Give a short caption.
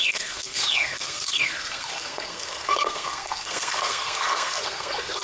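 Stream water trickling.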